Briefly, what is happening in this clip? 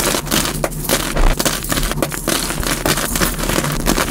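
Hands crushing and crumbling dyed gym chalk blocks, played back at double speed: a dense, continuous crunching and crackling.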